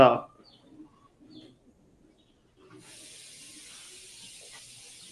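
A brief voice sound just after the start, then a steady high-pitched hiss lasting about three seconds that starts and stops abruptly.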